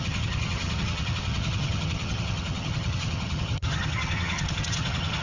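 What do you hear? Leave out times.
Wind buffeting the microphone.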